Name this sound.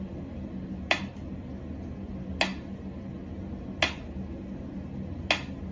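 metronome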